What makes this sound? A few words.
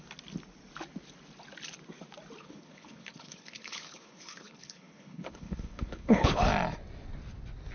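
water splash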